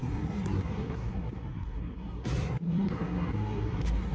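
Steady low rumble of a car's interior with the engine idling, with a couple of brief noisy sounds over it.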